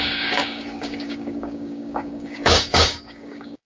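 Handling noise from tools and objects being moved around a small steel safe, with two sharp knocks in quick succession about two and a half seconds in, over a steady low hum; the sound cuts off just before the end.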